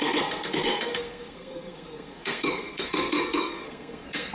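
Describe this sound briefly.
Stylus tapping on the glass touchscreen of an interactive flat panel, typing on its on-screen keyboard.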